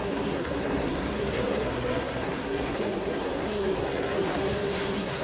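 Freight cars (tank cars, covered hoppers and boxcars) rolling past close by: steady, loud noise of steel wheels running on the rails.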